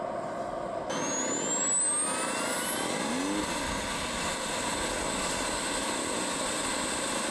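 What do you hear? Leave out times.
Xicoy X-45 model jet turbine in an RC jet spooling up: a high whistle rising steadily in pitch as the engine gets louder.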